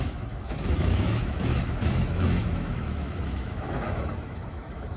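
Several antique car engines from the 1910s and 1920s, just started by hand crank, running together in a continuous low, uneven rumble.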